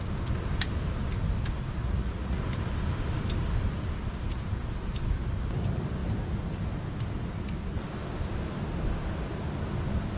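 Steady heavy rain and wind noise with wind buffeting the microphone, and sparse sharp ticks about once a second.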